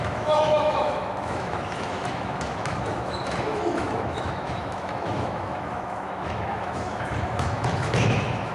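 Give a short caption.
Basketball game sounds in a gym: the ball bouncing on the hardwood floor, short high sneaker squeaks, and players' indistinct voices and calls, all echoing in the hall.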